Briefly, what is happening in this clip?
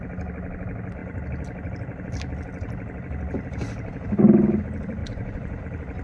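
A steady low hum with an even pulsing texture, like a motor running at a distance.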